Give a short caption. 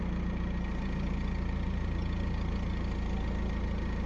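Vehicle engine idling steadily, its sound mostly low and even throughout.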